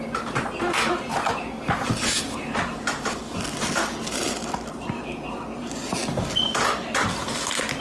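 Scattered clicks, taps and rustles of kitchen handling: raw chicken breast pieces are packed into a plastic blender cup and a cardboard gelatin box is picked up and handled.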